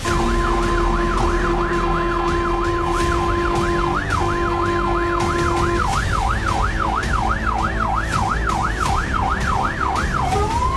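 Fire engine siren on a fast yelp, sweeping up and down about two and a half times a second over the truck's engine and road rumble. A steady horn note is held over it for the first half, with a short break partway through. Near the end the siren switches to a slower wail, rising in pitch.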